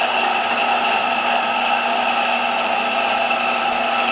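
A steady machine drone with several held tones over a noisy hiss, unchanging throughout.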